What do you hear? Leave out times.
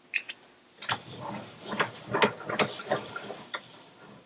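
Light clicks and knocks of a taped Glock slide, padded with nylon strips, being handled and set between the jaws of a bench vise.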